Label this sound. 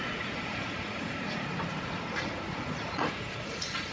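hand tools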